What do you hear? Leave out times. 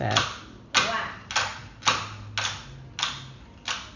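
Beyblade spinning tops clashing in a plastic stadium.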